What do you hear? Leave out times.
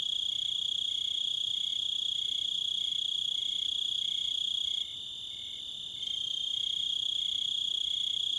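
Crickets chirring in a continuous high-pitched trill.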